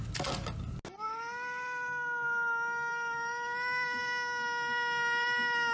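A black-and-white cat gives one long, unbroken meow lasting about five seconds, beginning about half a second in and barely changing pitch. Before it come a few short clicks.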